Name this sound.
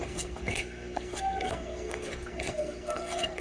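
trading cards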